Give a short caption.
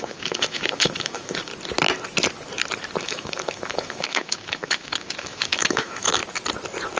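A person chewing raw cucumber: a steady run of irregular crisp crunches, with a few louder, sharper ones scattered through.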